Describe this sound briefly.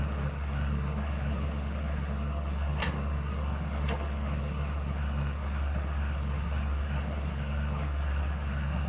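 Hitachi EX120-3 excavator's diesel engine running steadily at a constant speed.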